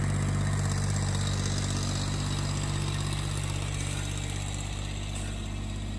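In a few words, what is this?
tractor engine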